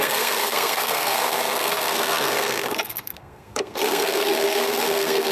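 Cordless electric ratchet running bolts down through a long socket extension: two steady motor runs of about three seconds each, with a short pause between them.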